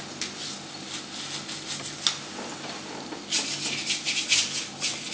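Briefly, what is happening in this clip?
Paintbrush strokes rubbing and scrubbing across watercolour paper.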